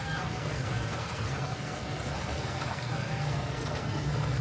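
Steady rushing of running water, with a low rumble underneath.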